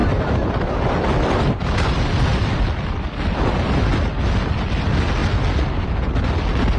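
Strong sandstorm wind blowing hard against the microphone: a loud, continuous low rumble of wind buffeting, rising and falling in gusts.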